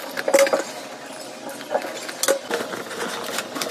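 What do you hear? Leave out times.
Hands handling cotton fabric and a cardboard box while hot-gluing a fabric lining inside it: irregular rustling and scratching with scattered small clicks and taps, and a few sharper knocks standing out.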